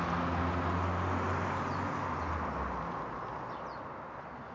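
Outdoor city ambience: a steady low hum of distant traffic with a few short, faint, high bird chirps. It fades out over the second half.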